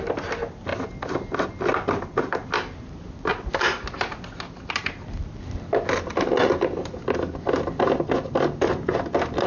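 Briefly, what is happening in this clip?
A 1/4-inch nut driver backing screws out of a refrigerator's metal dispenser shield: a steady run of scratchy grinding and small clicks as the screws turn.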